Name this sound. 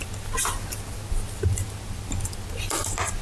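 computer keyboard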